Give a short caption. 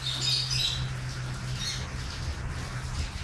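Young puppies squeaking as they play, short high-pitched squeaks scattered through.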